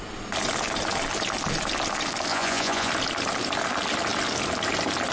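Chicken wings sizzling in hot oil for their second, high-temperature fry: a dense crackling sizzle that starts suddenly about half a second in as the wings go into the oil, then holds steady.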